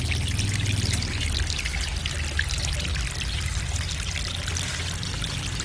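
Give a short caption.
Water pouring from a PVC pipe outlet onto pebbles and gravel in a small cement fountain: a steady splashing trickle, with a low steady hum beneath it.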